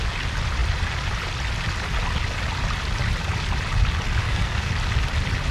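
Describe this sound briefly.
Water from a garden koi pond's waterfall and brook, splashing and trickling without pause, with a deep rumble underneath.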